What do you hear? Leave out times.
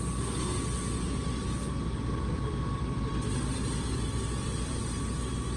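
A vehicle engine idling steadily: a constant low rumble with a thin, steady whine running over it.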